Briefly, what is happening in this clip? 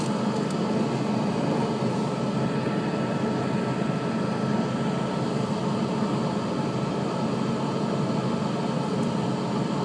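Steady drone of a small aircraft's idling engine heard inside its cabin.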